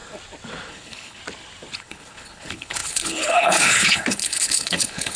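A hooked speckled trout splashing and thrashing as it is lifted from the water and swung aboard a boat. A louder burst of splashing and rattling clicks starts a little past halfway.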